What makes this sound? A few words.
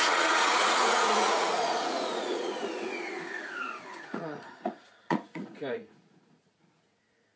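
electric planer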